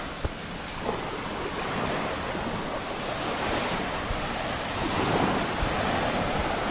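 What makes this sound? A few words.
ocean waves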